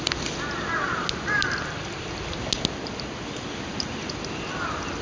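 A crow caws in short bouts of arched calls: near the start, again a second or so later, and once more near the end. A few sharp clicks cut through, the loudest one about midway.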